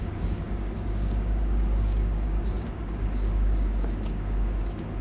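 Fabric scissors cutting through denim, a run of short crunching snips about two a second, over a steady low hum.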